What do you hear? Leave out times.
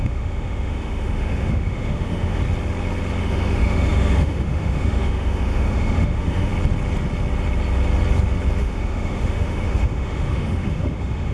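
Cruise ship's engine running steadily: a constant low rumble with an even machinery hum over it.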